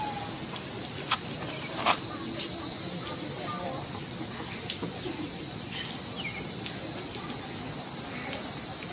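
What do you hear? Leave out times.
Steady high-pitched insect chorus, with scattered faint clicks, taps and brief squeaks over it.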